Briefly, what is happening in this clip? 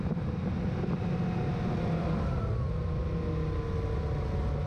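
Sport motorcycle engine running under way, with a constant rush of wind noise.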